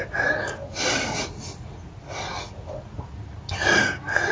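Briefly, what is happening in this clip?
A man breathing hard through a set of push-ups.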